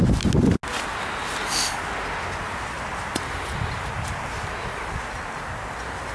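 Men's voices for about a second, then an abrupt cut to a steady, faint outdoor background hiss with a few faint clicks and a short pitched sound near the end.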